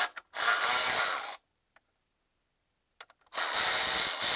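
Cordless electric ratchet spinning bolts out of an engine's cylinder head in three bursts: a short one, then two of about a second each.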